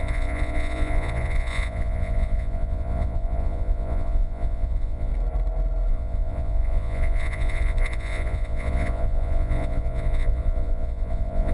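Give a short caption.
BMW's engine heard from inside the cabin while lapping a race track, running hard under load, with a heavy low rumble and wind and tyre noise.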